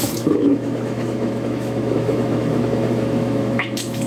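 Someone finishing brushing their teeth and rinsing at a bathroom sink, with irregular scrubbing and rinsing noises and a few short clicks near the end, over a steady low hum. A rushing hiss like a running tap cuts off just as it begins.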